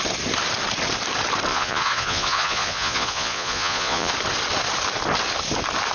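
Hammerhead sled sliding fast over packed snow: its runners make a steady, dense crackling hiss.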